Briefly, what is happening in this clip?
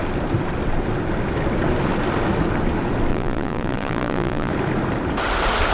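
Wind buffeting the microphone over small waves on a lakeshore, with splashing as a man wades and runs out through shin-deep water.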